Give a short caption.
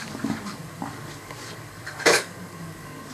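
Light kitchen clatter: a quick run of small clicks and knocks.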